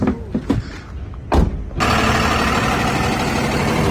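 A few light knocks, then a heavy truck cab door shutting with a single sharp thud about one and a half seconds in. From about two seconds a Tata Prima 5530 tractor unit's diesel engine idles steadily.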